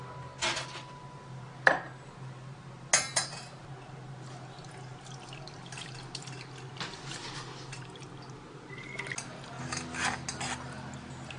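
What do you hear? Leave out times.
Stainless-steel pan and mesh sieve handled in the kitchen.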